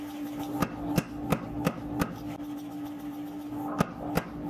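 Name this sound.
power hammer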